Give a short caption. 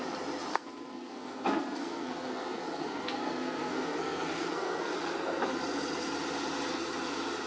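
Sunward SWE210 crawler excavator's diesel engine running steadily under digging load.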